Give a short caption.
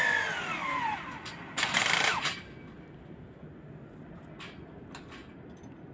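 Electric hammer drill boring into a concrete roof slab beside a steel mounting post's base plate.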